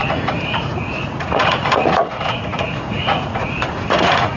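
Sharp clicks and knocks from hands fitting a metal strap and screws onto a 2x6 board on a metal roof frame, bunched about one and a half seconds in and again near the end. A repeated high chirp, about twice a second, sounds behind them.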